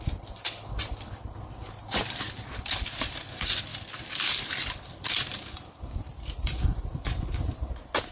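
Dry twigs and brush snapping and crunching in irregular cracks, roughly one a second, the sharpest about halfway through, over a low rumble.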